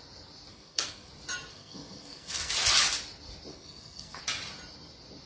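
Soft scrapes and light knocks of a metal cake server on a ceramic plate as a pastry is slid back onto it, the longest and loudest scrape about three seconds in.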